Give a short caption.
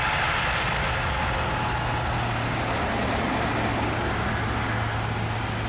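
Airbus A321neo's Pratt & Whitney PW1100G geared turbofan engines at high thrust on the takeoff roll, a loud steady jet noise as the airliner runs down the runway and away.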